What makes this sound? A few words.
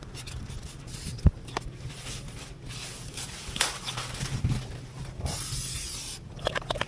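spray bottle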